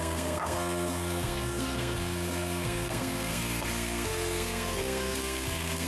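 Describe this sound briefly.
Chicken pieces in tomato paste sizzling and frying in a nonstick pan while a wooden slotted spatula stirs them.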